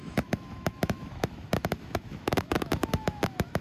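Fireworks finale: a rapid, irregular barrage of aerial shell bursts, several sharp bangs a second, coming thicker in the second half.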